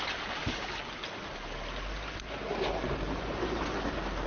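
Creek water rushing over rocks under a low steady rumble from the Jeep Wrangler JK crawling through the creek bed, with a few sharp knocks from the rocks; the loudest knock comes about three seconds in.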